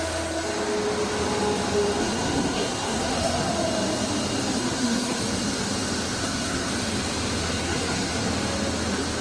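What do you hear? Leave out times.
Intermac Master 45 five-axis CNC stone work centre machining a stone vase under a coolant water spray: a steady machine hum and hiss, with several whining tones that slowly rise and fall in pitch.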